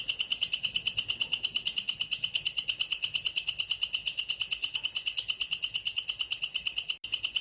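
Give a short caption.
Katydid (belalang kerek, a long-horned grasshopper of the Tettigoniidae) calling: a continuous shrill, rapidly pulsed trill, broken only by three very brief gaps.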